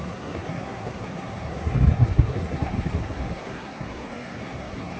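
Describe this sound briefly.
Shallow creek running over rocks, a steady rush of water.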